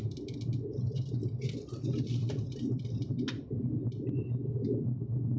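Cabin noise of an ATR 72-600 turboprop climbing after takeoff: the steady low drone of its propellers and twin Pratt & Whitney PW127 turboprop engines, with faint scattered clicks.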